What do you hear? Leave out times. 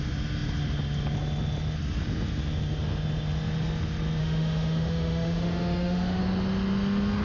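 Kawasaki sport bike's engine running under way, heard from on board.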